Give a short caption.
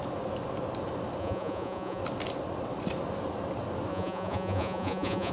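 FD Grip steel rebar coupler being unscrewed by hand.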